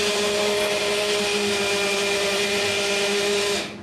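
Countertop electric blender running steadily with a motor whine, blending a chocolate milkshake of milk, water, sugar, cocoa and chocolate bar; it switches off near the end.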